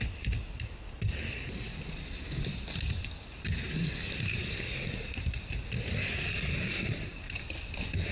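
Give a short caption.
Skateboard riding a wooden mini ramp: the wheels roll with a continuous rumble, broken by many sharp clacks as the trucks and tail hit the ramp and coping.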